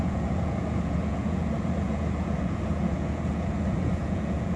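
MAN diesel railcar idling while standing, a steady low diesel hum.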